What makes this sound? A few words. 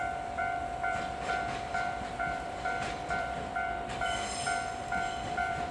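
level crossing, train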